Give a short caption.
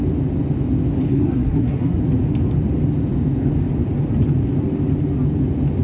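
Steady low drone of an airliner in flight, heard inside the passenger cabin: jet engine and airflow noise, even throughout.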